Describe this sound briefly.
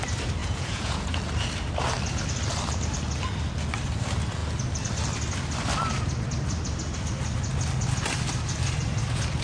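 Outdoor forest ambience.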